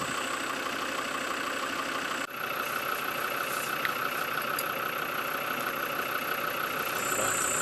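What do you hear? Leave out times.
Old Land Rover's engine running as it drives slowly along a sandy track, heard from inside the vehicle.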